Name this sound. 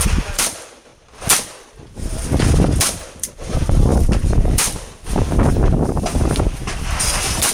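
rifle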